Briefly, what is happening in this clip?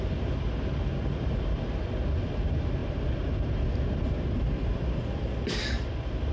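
Taipei Metro C321 steel-wheel train running, heard from inside the passenger car: a steady low rumble of wheels on rails.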